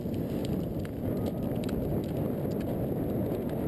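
Blokart rolling fast over hard beach sand: a steady low rumble of wind on the microphone and wheels on the sand, with scattered light clicks and rattles from the kart.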